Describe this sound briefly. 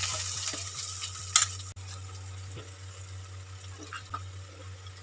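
Rice sizzling in hot ghee in a steel pot, with a few sharp clicks of a spoon against the pot, over a steady low hum.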